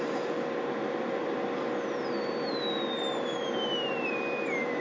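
Audio test tone from a signal generator being swept down in frequency: a high whistle that falls in pitch in small steps from about two seconds in, over a steady hum and hiss. It is the audio-response sweep fed into a CB radio's mic input to check its modulation for distortion.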